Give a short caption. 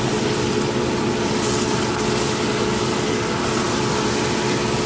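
A steady machine hum, as from a running fan or air-conditioner motor, over faint bubbling from a saucepan of adobo simmering on a gas stove, with a wooden spatula stirring it.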